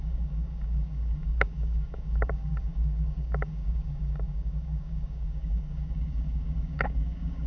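Small outboard motor running steadily with a low rumble, just after starting. Several short sharp clicks and knocks sound over it.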